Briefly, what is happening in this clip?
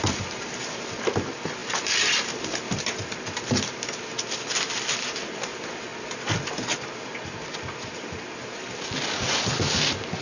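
Six-week-old golden retriever puppies moving about in wood-shavings bedding: scattered rustling with irregular sharp knocks of paws against the wooden pen boards.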